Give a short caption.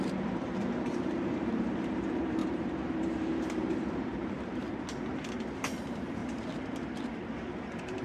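Union Pacific freight train passing close by: diesel locomotives running past with a steady engine drone, over the continuous rumble of wheels on the rails and scattered clicks and clanks.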